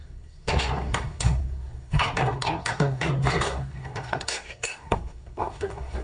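Open-end wrench loosening the lock nut on a washing machine's adjustable foot: a run of irregular metallic clicks and clinks as the wrench is worked and repositioned on the nut.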